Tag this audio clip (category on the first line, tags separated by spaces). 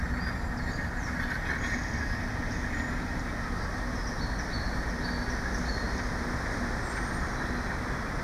Soundscapes > Nature
phenological-recording artistic-intervention field-recording nature weather-data Dendrophone alice-holt-forest soundscape sound-installation raspberry-pi modified-soundscape data-to-sound natural-soundscape